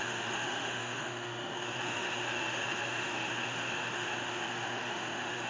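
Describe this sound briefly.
A 1981 Delta 12-inch wood lathe and a cordless drill running together, the drill spinning a foam-backed sanding disc against the turning spalted maple tray: a steady motor hum and whine under a sanding hiss, with a few brief dips in level.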